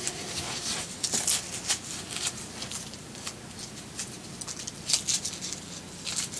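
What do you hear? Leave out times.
Light rustling and scattered small clicks of an archery release aid being handled and strapped onto the wrist.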